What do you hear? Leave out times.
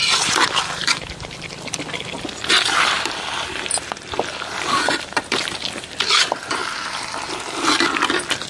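Thick masala sizzling in a wide wok as whole chickens are turned and coated in it with a metal ladle.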